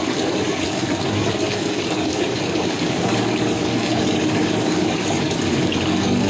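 Thin streams of water from three wall-mounted fountain spouts splashing steadily into a stone pool.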